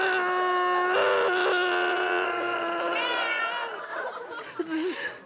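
A long, held scream of mock labor pain on one steady pitch, then a higher, wavering cry a little past the middle, and studio audience laughter near the end.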